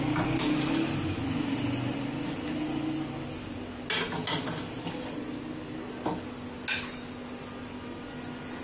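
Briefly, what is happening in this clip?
A metal spoon scraping and clinking against the inside of a pressure cooker pot as curry is ladled into a bowl.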